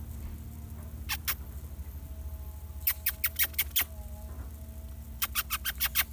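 Short, sharp squeaky animal chirps in quick runs: two, then a run of six, then a run of seven, about six a second.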